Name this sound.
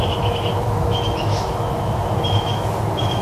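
bird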